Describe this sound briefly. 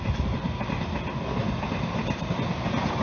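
Meitetsu electric commuter trains passing on the line.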